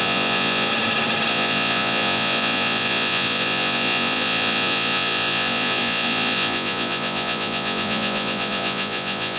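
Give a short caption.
Excimer laser firing during surface ablation of the cornea: a loud, steady rapid buzz.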